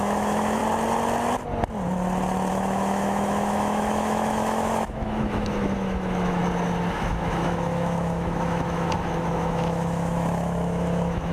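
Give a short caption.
Ford Focus RS Mk2's turbocharged 2.5-litre five-cylinder engine, with a Mountune 420 bhp conversion and full Milltek exhaust, running hard at high revs, heard from inside the cabin.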